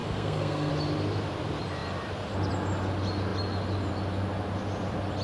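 Outdoor lakeside ambience: an even background hiss and a steady low hum, with a few faint, short bird chirps.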